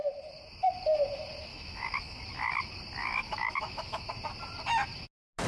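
Farmyard ambience: two loud frog croaks, then chickens clucking, over a steady high insect drone. It cuts off suddenly near the end and steady rain noise begins.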